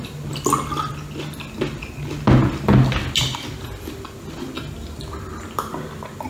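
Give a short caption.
Table sounds of eating and drinking.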